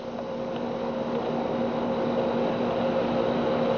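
Steady hum and hiss of a VHS-C camcorder's own recording noise, with a sharp click just after the start.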